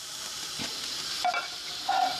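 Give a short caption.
Sauce sizzling in a hot wok, a steady hiss, with a couple of sharp metal clinks from a utensil against the pan.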